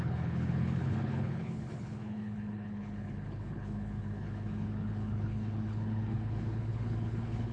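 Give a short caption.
Inside a truck cab on the move.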